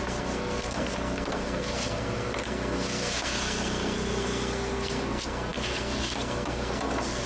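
Scattered sharp clicks and light taps of small objects being handled, over a steady low hum, with a brief rustle about two and a half seconds in.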